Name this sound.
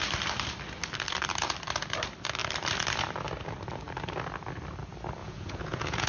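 firecrackers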